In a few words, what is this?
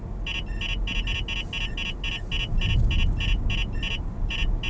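radar detector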